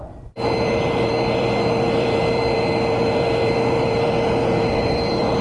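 Table saw and the shop vac hooked to its bowl-hollowing jig running together, as the blade cuts into a wooden bowl that is turned by hand over it. The sound starts abruptly about half a second in and holds as a steady rushing noise with a high whine. Near the end the whine drops slightly in pitch.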